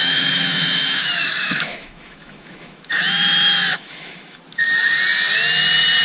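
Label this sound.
cordless screwdriver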